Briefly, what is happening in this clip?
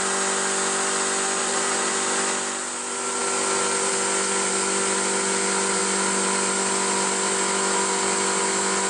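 CNC milling machine's spindle running steadily as an end mill cuts into a cast-iron brake rotor, a steady whine over a high hiss.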